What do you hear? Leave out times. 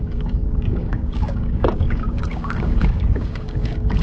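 Low wind rumble on the microphone and water around a fishing kayak, over a faint steady hum.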